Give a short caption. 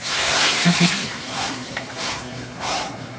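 A bucket of ice water poured over a man's head, splashing down into an ice-bath tub.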